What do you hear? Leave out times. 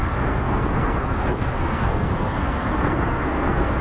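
Steady rush of wind and road noise from riding an electric scooter at speed, the wind buffeting the microphone and filling the low end.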